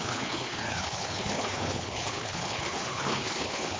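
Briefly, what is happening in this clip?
Several demolition derby car engines running hard together.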